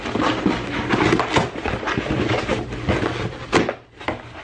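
Cardboard shipping box being pulled open by hand: the flaps scrape and rustle, with two sharp cracks, about one and a half seconds in and near four seconds.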